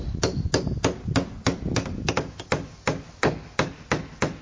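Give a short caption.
Hammer driving nails into a plywood board across a cabin door.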